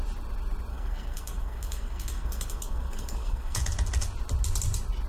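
Computer keyboard typing: short runs of keystrokes with pauses between them, over a low steady hum.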